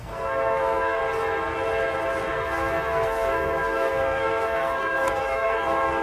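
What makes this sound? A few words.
train horn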